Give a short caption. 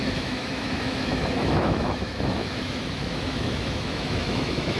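JR Freight container train passing through a station.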